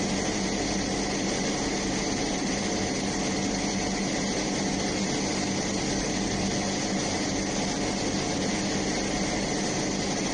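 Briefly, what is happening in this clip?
Steady even hiss with a low hum underneath, unchanging throughout, with no distinct knocks or other events.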